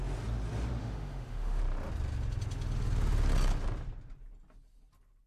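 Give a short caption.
Cold start of a Mercedes-Benz 608D's four-cylinder diesel engine.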